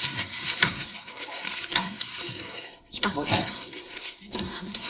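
Sugar poured from a bag into a pot of thick, hot milk and stirred in with a steel spoon that scrapes the aluminium pot. A few sharp, ringing clinks of the spoon against the metal stand out.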